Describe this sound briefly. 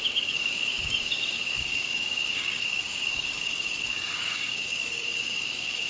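Tropical forest ambience: a steady high-pitched insect drone runs throughout.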